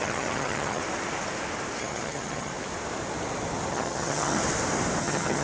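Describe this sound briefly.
Ocean surf washing onto a beach: a steady hiss of waves that swells each time a wave breaks.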